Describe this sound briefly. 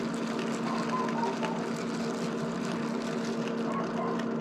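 Induction cooktop running while it heats a pan of oil: a steady electrical hum with a few held tones and fan noise. Soft rustles from plastic-gloved hands coating fish pieces in starch come and go.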